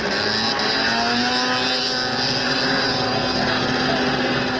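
Racing snowmobile's two-stroke engine running at high revs as the sled takes a turn and pulls away, its pitch rising over the first second or so and then holding steady.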